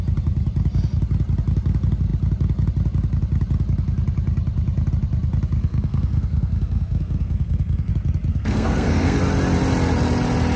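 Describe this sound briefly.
Vehicle engine running at a low, throbbing idle.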